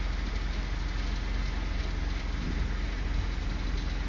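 A vehicle engine running steadily, a low rumble with fast even pulsing under a broad hiss of road or wind noise.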